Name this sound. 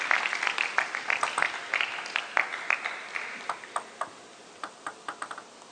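crowd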